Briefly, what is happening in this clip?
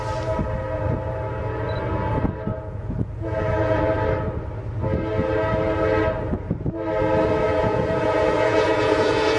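Diesel freight locomotive's multi-note chord horn, typical of a warning for the grade crossing: two long blasts.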